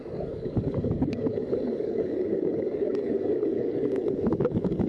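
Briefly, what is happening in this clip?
Muffled underwater noise picked up by a camera held under the water of a diving pool: a steady low rush with gurgling from scuba divers' exhaled bubbles and scattered short clicks and knocks.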